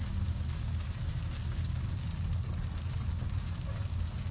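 Garlic chive cakes frying in shallow oil on a large flat pan, a steady sizzling hiss, over a steady low rumble.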